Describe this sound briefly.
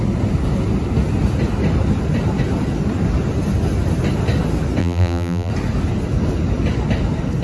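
Subway work train of flat cars rolling past, its wheels clicking over rail joints over a steady low rumble.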